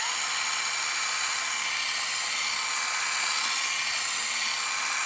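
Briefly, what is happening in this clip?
Electric hand mixer's motor whining steadily and faintly as its twin beaters whip cream.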